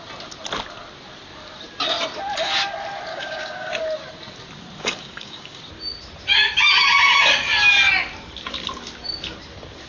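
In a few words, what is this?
rooster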